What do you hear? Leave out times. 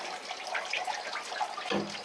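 Water splashing and sloshing in a boat's live well as a hand reaches in, in two bursts.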